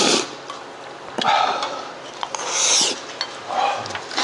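Spoons scraping against bowls while eating, with a loud scrape at the start and a few sharp clinks of cutlery.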